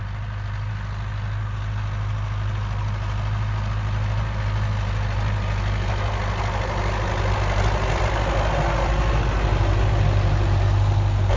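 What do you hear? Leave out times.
Belarus 820 tractor's four-cylinder diesel engine running steadily as it pulls a plough through the field, growing steadily louder as the tractor comes close.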